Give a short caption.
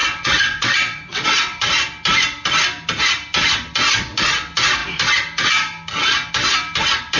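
Hand file being stroked across a cutter tooth of a Husqvarna 525RX brushcutter's steel grass blade clamped in a bench vise, sharpening it.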